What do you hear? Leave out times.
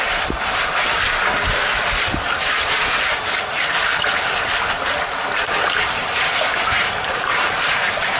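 Water from a garden hose running and splashing over pea seeds held in a mesh bag in a stainless steel sink, while hands rub the wet seeds: the initial rinse that clears dust and debris off the seed before sanitizing.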